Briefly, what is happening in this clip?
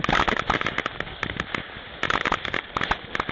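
Knobby tyre of a 26-inch mountain bike rolling through snow.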